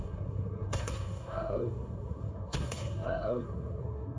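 Handheld roman candle-style firework firing shots. There are sharp pops about a second in and again near 2.75 s, and short whistles falling in pitch near the start, around 1.6 s and around 3.4 s, before the firing stops.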